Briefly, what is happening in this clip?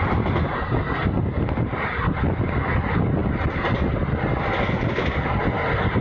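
Indian express passenger train running at speed, heard from aboard the coach: a loud, steady rumble of the wheels on the rails.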